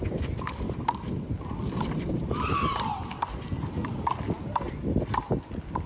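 One-wall handball rally: a small rubber ball slapped by hand and bouncing off a concrete wall and ground, sharp ringing pops about once a second. Sneakers scuff on concrete, and a falling squeal comes about midway.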